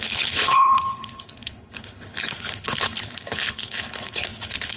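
A cookie wrapper being crinkled and torn open by hand, with irregular crackles. About a second in comes a louder knock with a short ringing note that fades away.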